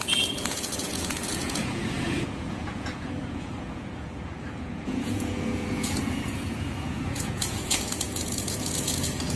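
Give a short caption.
Stick (arc) welder tack-welding steel bars onto a grill frame.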